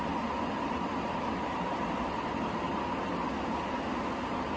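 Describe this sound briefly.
Rubber-tyred Sapporo subway 8000-series train running in a tunnel, heard from inside the car.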